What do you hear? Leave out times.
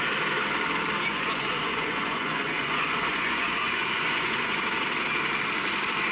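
Military helicopters, a tandem-rotor Chinook with Apache escorts, flying past in formation: a steady rotor drone heard through window glass, mixed with people's voices.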